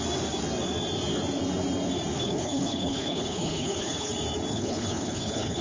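A large pack of motorcycles riding past together, their many engines blending into one steady, dense drone.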